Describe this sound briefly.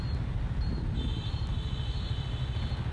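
Riding a motorbike in city traffic: wind buffeting the microphone over a steady low rumble of engine and road noise.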